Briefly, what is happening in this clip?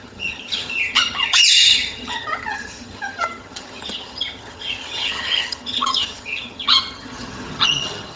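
Pet parakeets calling.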